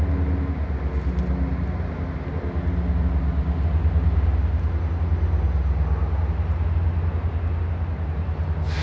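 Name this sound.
motor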